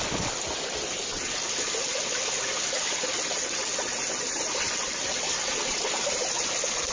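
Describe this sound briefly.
Small forest stream trickling into a rocky pool, a steady water sound.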